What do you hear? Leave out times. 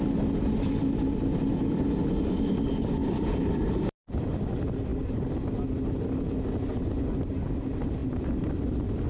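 Passenger train running along the track, heard from an open carriage door: a steady rumble of wheels on rail mixed with wind on the microphone and a steady droning hum.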